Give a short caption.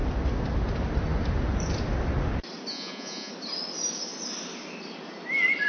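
Wild birds chirping over a steady background hiss of outdoor ambience, which changes abruptly several times.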